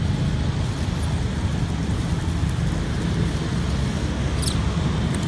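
Steady low outdoor rumble, with two brief faint high crackles near the end.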